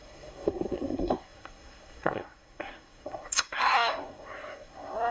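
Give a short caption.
Broth being slurped and swallowed from a paper noodle cup held to the mouth, close to the microphone: a series of sips and gulps.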